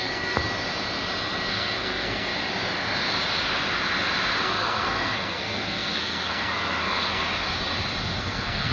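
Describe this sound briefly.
Boeing 757-200's twin turbofan engines running at taxi power: a steady jet rush with a high whine held on two steady pitches.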